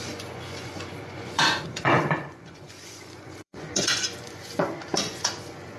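Hands mixing and kneading flour-and-water dough in a stainless steel bowl: a soft rustle at first, then sharp knocks and clanks of the metal bowl, two loud ones about one and a half seconds in and several more in the last two seconds.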